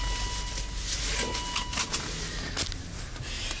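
Inside a Volvo XC90 with the engine running, a steady seatbelt-reminder tone sounds for the unfastened belt and stops a little under two seconds in. Several sharp clicks follow as the belt is buckled.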